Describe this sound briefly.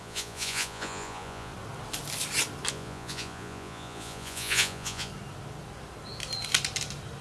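Small serrated kitchen knife scraping through garlic and peeling the papery skin off a red onion by hand.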